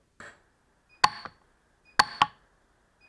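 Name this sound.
micro welder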